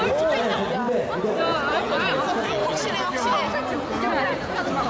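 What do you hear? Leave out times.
Crowd chatter: many voices talking over one another, with a man speaking into a handheld microphone over the din.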